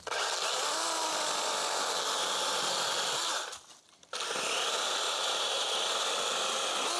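DeWalt 20V MAX XR 12-inch cordless chainsaw (DCCS620) cutting through a fallen branch in two steady runs, with a short break a little before halfway.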